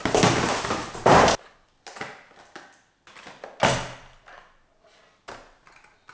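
Cardboard box and plastic bubble wrap rustling as the box is pulled away and set aside, stopping abruptly about one and a half seconds in. Then light taps and knocks of plastic fishing-line spool boxes being picked up and set down on a wooden table, the loudest about four seconds in.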